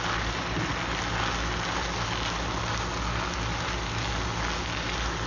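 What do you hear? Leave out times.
Ground beef sizzling as it browns in an enamelled pot while it is stirred with a spatula.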